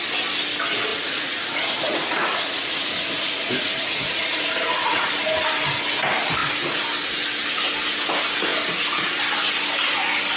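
Scattered clinks and knocks of kitchen utensils and containers being handled on a countertop, the sharpest about two seconds in and about six seconds in, over a steady hiss with a faint hum.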